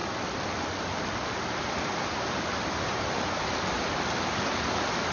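Steady rushing of a fast-flowing stream.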